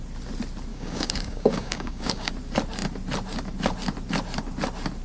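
Chest compressions on a CPR training manikin: a steady, rapid run of clicks and knocks from the manikin's chest, starting about half a second in.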